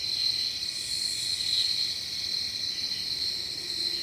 Soundscapes > Nature
Summer night in Alabama.